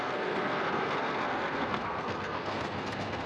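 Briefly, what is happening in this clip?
Ride-on miniature steam railway rolling along, a steady rattle and clatter of the small passenger cars on the track.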